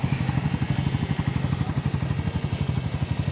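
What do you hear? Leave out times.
Off-road vehicle engine running steadily at low speed, with a fast, even throb and no revving.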